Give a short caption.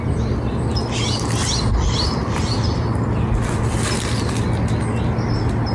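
Small birds chirping and calling in short high notes, busiest in two bursts mid-way, over a steady low background rumble.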